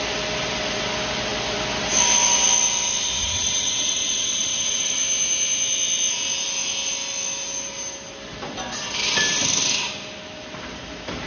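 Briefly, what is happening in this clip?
Eisele automatic circular saw running with a steady hum and a held tone, broken by a few sharp clicks.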